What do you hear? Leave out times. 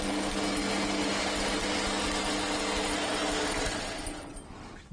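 Holzmann ED 750 FDQ benchtop metal lathe running steadily with a constant whine, turning a stainless-steel sleeve.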